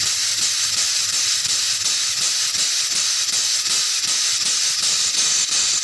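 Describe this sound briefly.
Air-over-hydraulic bottle jack's air-driven pump running: a loud hiss of compressed air with a fast, even pulsing as it pumps the ram up under a tractor's rear axle.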